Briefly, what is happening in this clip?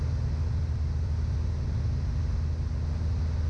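A Piper Warrior II's four-cylinder Lycoming engine and propeller in flight, a steady, unchanging low drone heard from inside the cabin.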